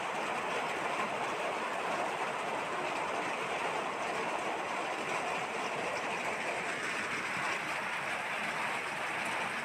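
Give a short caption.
Heavy rain pouring down, a steady dense rush of noise with no letup.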